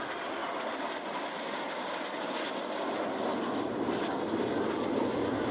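Steady rushing jet noise from a formation of F-5E Tiger II fighters passing, each jet powered by two J85 turbojets, growing a little louder near the end.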